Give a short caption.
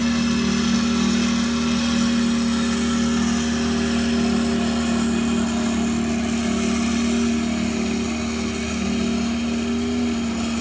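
Small petrol engine of a walk-behind double-drum roller running steadily as it compacts bare soil, a constant engine hum.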